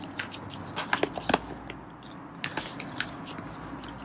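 Small pouch of silver vine being handled and opened: an irregular string of soft crinkles and small clicks.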